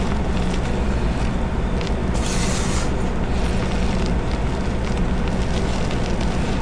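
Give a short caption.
Reformed gym chalk being crushed and crumbled by hand, crunching in short gritty bursts.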